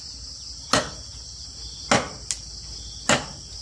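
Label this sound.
knocking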